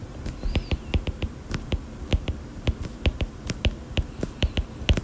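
Stylus tip tapping on a tablet's glass screen during handwriting: a quick, irregular run of light clicks, about three or four a second.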